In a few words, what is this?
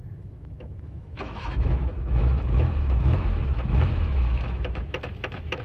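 car engine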